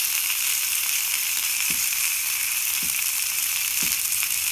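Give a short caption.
Aluminium mess tin of freshly cooked rice being opened and the rice loosened with wooden chopsticks: scattered light knocks and scrapes.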